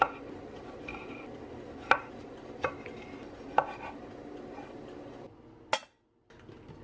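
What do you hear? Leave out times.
A knife knocks a few times on a wooden cutting board as cherry tomatoes are sliced. After a pause, diced vegetables drop into hot oil in an enamel pot.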